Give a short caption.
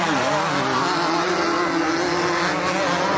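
Engines of several off-road race buggies revving through a dirt turn, overlapping, their pitch rising and falling as they lift off and accelerate again.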